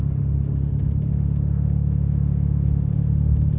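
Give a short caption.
A Honda car's engine heard from inside the cabin as the car pulls away slowly in traffic. It hums steadily, rises a little in pitch as the car gathers speed.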